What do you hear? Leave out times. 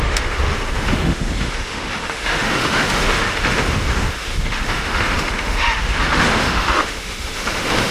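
Mountain bike descending a loose gravel trail at speed: wind buffeting on the action-camera microphone over tyres crunching on gravel and the bike rattling over rocks, a constant rumble with frequent small knocks.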